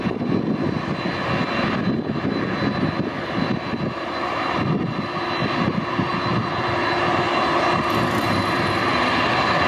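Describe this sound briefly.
Boeing 747-400's four General Electric CF6 turbofan engines running as the jet taxis and turns on the runway: a steady jet whine with a high tone over a broad rush.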